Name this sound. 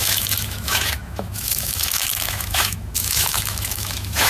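slime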